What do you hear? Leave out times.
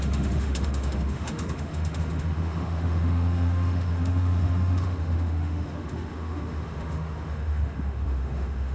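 Off-road utility vehicle's engine running steadily as it drives along a bumpy dirt track, with occasional knocks and rattles.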